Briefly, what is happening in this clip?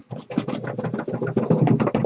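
Shrink-wrapped card boxes being worked out of a tight cardboard case: cardboard and plastic wrap scraping and rustling as the boxes stick.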